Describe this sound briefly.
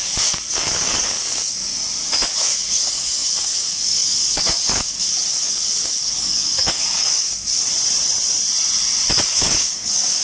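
6000 W IPG fiber laser cutting 5 mm aluminium sheet.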